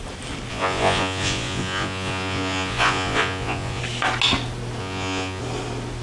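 A metal spoon clinking against a small stainless-steel bowl while scooping thick sauce: several light clinks and scrapes, the clearest four coming close together a little past the middle. A low steady hum runs underneath.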